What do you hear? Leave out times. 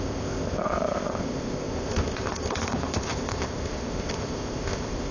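Computer keyboard keystrokes, typing in short bursts.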